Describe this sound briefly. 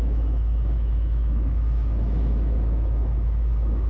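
Fishing boat running at speed: a steady, unbroken low rumble of engine and wind buffeting the microphone, over the rush of water along the hull.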